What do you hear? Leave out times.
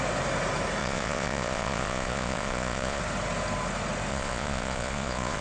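Case IH Magnum 315 tractor's six-cylinder diesel engine running at a low, steady speed while the tractor moves slowly. It gives a constant engine note with no revving.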